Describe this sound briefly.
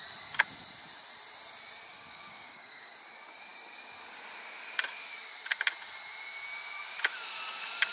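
Electric ducted fan of a Viperjet RC model jet whining as the model taxis.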